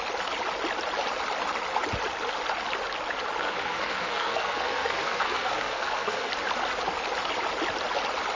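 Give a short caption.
Steady rush of running water, like a spa spillover or fountain pouring into a pool.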